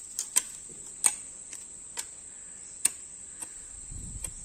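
Steady high-pitched cricket chirring, with sharp clicks at irregular intervals and a brief low rumble about four seconds in.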